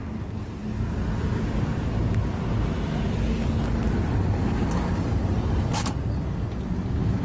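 Car cabin road noise while driving on a wet highway: a steady low rumble of engine and tyres, with a few sharp clicks in the second half.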